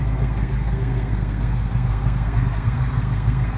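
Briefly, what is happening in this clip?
Classic Plymouth muscle car V8 engine idling steadily, deep and low, without revving.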